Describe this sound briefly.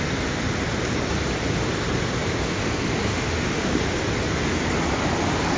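Creek running: a steady rush of water that holds even throughout.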